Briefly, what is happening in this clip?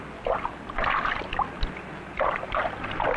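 Water splashing and sloshing in a string of irregular sharp splashes, over a faint wash of noise.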